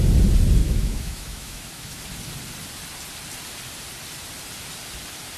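Thunder rumbling low and loud, dying away about a second in, leaving the steady hiss of rain.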